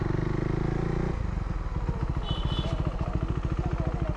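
Motorcycle engine running, then dropping back to a steady, evenly pulsing idle about a second in.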